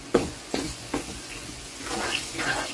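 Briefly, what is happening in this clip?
Garlic cloves frying in mustard oil with tamarind sauce just added, sizzling and crackling as a wooden spatula stirs them in the frying pan.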